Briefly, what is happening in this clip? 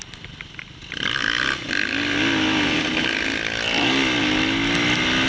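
Enduro motorcycle engines revving and running at speed, under heavy wind rush on the camera microphone. The engine note rises and falls in several spells.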